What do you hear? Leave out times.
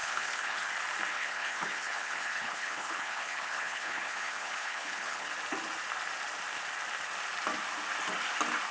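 Raw chicken pieces sizzling in hot oil in a kadai with onion and tomato, a steady hiss.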